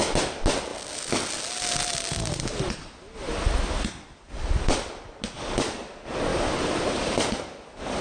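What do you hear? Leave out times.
Aerial fireworks going off: a dozen or more sharp bangs at uneven intervals, with crackling and fizzing from the glittering stars between them.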